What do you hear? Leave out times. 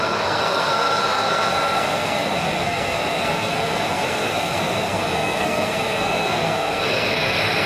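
F-35B Lightning II's Pratt & Whitney F135 jet engine running at ground idle and taxi power: a steady rush with high, steady whining tones. The sound changes abruptly several times.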